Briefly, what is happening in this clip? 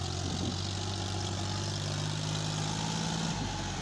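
John Deere 5050 D tractor's three-cylinder diesel engine running under load as it pulls a trolley heaped with soil.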